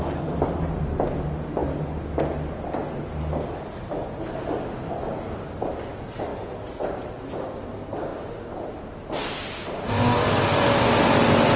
köln, neumarkt, u-bahn - workers cleaning stairs
köln neumarkt, u-bahn, subway passage, sunday night, workers cleaning stairway with high pressure cleaner